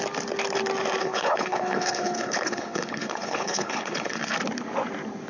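Dash cam power cable being tucked into the gap between the headliner and the windshield: a run of small clicks and rubbing, with a couple of thin squeaky tones in the first half.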